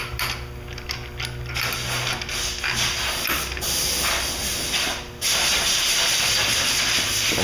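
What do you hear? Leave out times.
Hand ratchet wrench clicking as bolts are run in on the engine's thermostat-housing bracket.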